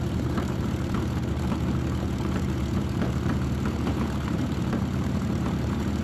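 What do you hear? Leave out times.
Rolls-Royce Merlin V12 aero engine on a test stand, running steadily at idle with its propeller turning; the pitch and loudness hold even, with no revving.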